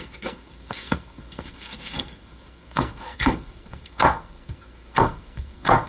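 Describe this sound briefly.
Knife chopping on a wooden cutting board: a long series of separate, irregular strikes, with short pauses between runs.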